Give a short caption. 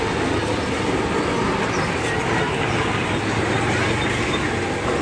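Steady street background noise.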